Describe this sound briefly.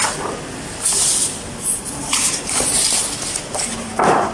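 Sheets of paper in a thick stack of documents being leafed through and turned, a run of short dry rustles and brushes of paper.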